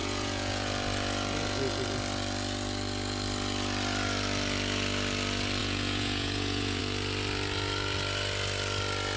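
Small engine of a motorized crop-sprayer pump running at a steady, unchanging speed while the tomatoes are sprayed.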